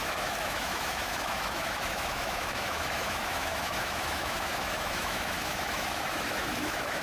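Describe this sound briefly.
Water rushing steadily as it swirls down a whirlpool vortex.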